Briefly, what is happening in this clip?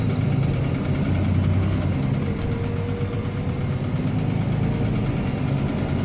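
MAN-chassis Alexander Dennis Enviro 300 bus heard from inside the passenger saloon.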